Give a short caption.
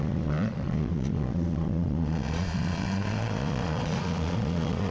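Motocross dirt bike engine running hard, its pitch rising and falling as it revs, with rushing wind noise.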